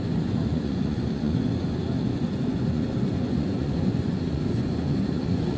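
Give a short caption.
Steady cabin noise inside an Airbus A330-900neo descending on approach: the low rush of airflow and its Rolls-Royce Trent 7000 engines, with a faint steady whine on top.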